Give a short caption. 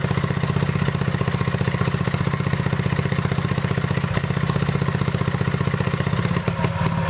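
1934 Villiers WX11 (WBH) 343cc two-stroke stationary engine running with a rapid, even beat. It is still running cold, with the mixture not yet leaned off.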